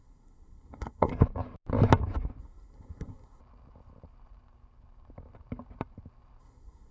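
Handling noise from a handheld camera and umbrella: a flurry of knocks and rustles as the view is swung round, cut off by a brief dropout about one and a half seconds in, then a few single sharp clicks later on, over a faint steady hum.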